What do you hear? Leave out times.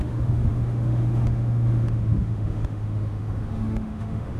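Engine of a yakatabune (Japanese pleasure houseboat) running with a steady low hum, over a haze of background noise.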